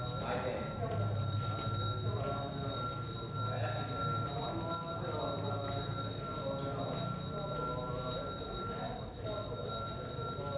Pulau Pinang, George Town, Penang, Malaysia - drone log 23/02/2013 b
Goddes of Mercy Temple, bells
(zoom h2, binaural)
23 February 2013